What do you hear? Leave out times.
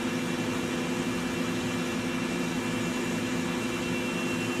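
Steady mechanical drone of running industrial equipment: an even whir with several constant hum tones, unchanging throughout.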